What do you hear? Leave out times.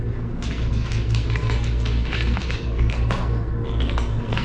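Irregular light scratching and tapping of a black-and-white kitten's paws and claws on a coarse woven doormat, close up, over a steady low hum.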